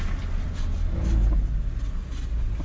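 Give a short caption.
Two-wheel-drive Sprinter van's engine running as it drives slowly, a steady low rumble heard from inside the cab, with a few brief knocks along the way.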